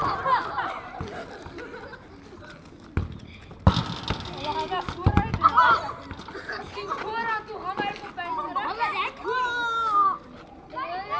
København, Denmark - Children playing football
Into a small street corner, some children playing football. They are happy and make a lot of noise !